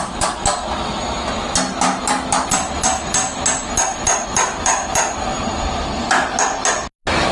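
Small hammer tapping the metal top tank and header seam of a truck radiator, partly through a steel punch, about three to four ringing strikes half a second in short runs with brief pauses. The tapping stops abruptly near the end.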